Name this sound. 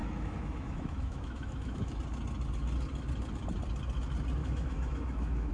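truck engine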